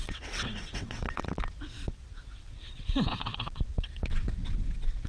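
Irregular close knocks and clicks of movement on a loose-stone riverbank, with a short grunt that falls in pitch about three seconds in.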